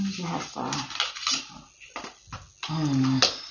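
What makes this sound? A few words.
human voice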